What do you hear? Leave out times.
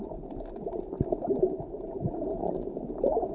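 Muffled underwater ambience picked up by a submerged microphone: a dull, churning water noise with no speech.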